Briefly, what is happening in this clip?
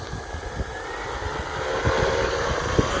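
Motor and propeller of a large radio-controlled model paramotor, a steady propeller drone that swells as it flies close past.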